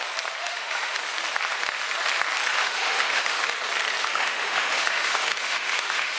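Audience applauding steadily after a pipa ensemble's performance ends.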